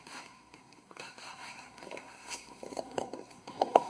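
Hands handling a Blu-ray steelbook and its slipcase: faint rubbing and sliding, then a few light clicks and taps from about halfway, the loudest near the end.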